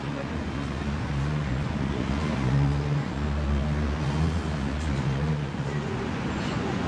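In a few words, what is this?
traffic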